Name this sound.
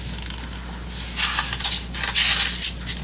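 book pages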